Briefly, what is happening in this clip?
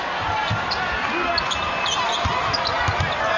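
A basketball being dribbled on a hardwood arena court.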